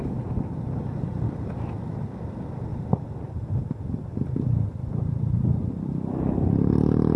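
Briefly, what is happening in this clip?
Motorcycle riding sounds: wind rumble on the microphone over the low drone of the engine.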